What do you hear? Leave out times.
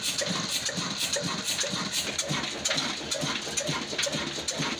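Old stationary black diesel engine running at a steady beat, a fast, even train of mechanical knocks.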